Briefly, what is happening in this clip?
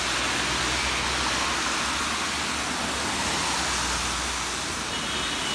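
Rain and traffic on a wet city street: a steady hiss of rain and tyres on the soaked road, swelling and easing as cars pass.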